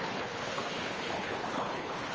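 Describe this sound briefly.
Ocean surf: waves breaking and washing up the shore in a steady rush.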